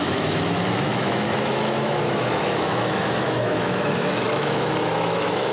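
Several demolition derby cars' engines running hard and revving up and down together, a continuous rough engine noise.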